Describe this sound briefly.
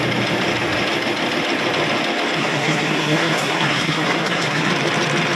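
Metal lathe running, its chuck spinning a small steel workpiece against the cutting tool, a steady dense mechanical clatter and hum.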